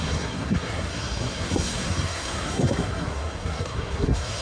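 Shore Line East push-pull commuter train running away down the track, a steady low rumble. Wind buffets the microphone in several short low thumps.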